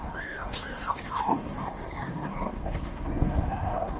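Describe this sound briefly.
Young puppies whining and yelping in short, high, rising-and-falling cries, in two spells, with a few sharp clicks between them.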